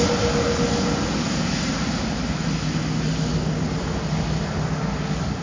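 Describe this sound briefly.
Boeing 787-9's Rolls-Royce Trent 1000 turbofans running at taxi power as the airliner rolls slowly past.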